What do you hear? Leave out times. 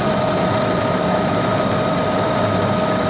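Standard Modern 1660-C lathe running under power: a steady hum from its 7.5 hp drive motor and headstock gearing, with a steady whine on top.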